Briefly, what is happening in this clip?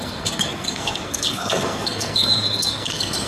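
Footballers calling and shouting to each other across an outdoor pitch, with scattered thuds of the ball being kicked and bouncing on the hard playing surface.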